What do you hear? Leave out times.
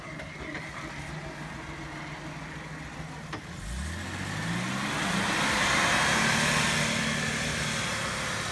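VW LT 4x4 van's engine pulling up a sandy slope under load, running steadily.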